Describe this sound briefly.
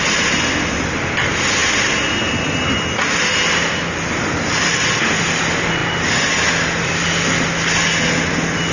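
Desktop multi-axis automatic soldering robot running its cycle.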